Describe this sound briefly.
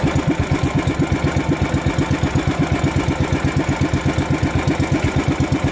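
Small single-cylinder boat engine idling with an even pulsing beat.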